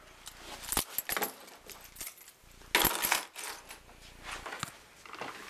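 Small metal tools clinking and rattling as they are handled, with a sharp clink about half a second in and a cluster of clinks about two and a half seconds in, rustling handling noise between.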